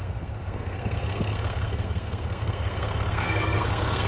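Class 37 diesel-electric locomotive running toward the listener, its English Electric V12 engine giving a steady low rumble that grows slightly louder as it nears. A faint high-pitched whine joins about three seconds in.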